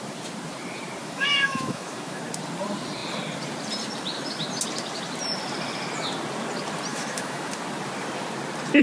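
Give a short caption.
A kitten meowing.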